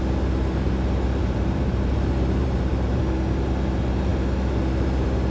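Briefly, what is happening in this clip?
Robin DR400 light aircraft's piston engine and propeller droning steadily in cruise, heard inside the cabin.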